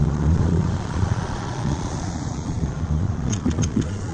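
Low, steady rumble of a steam locomotive approaching, with wind on the microphone. A few sharp ticks near the end.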